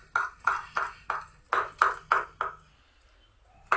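A hand stirring thin semolina (rava) idli batter in a plastic bowl: a steady run of stirring strokes, about three a second, stopping for about a second near two and a half seconds in and starting again near the end.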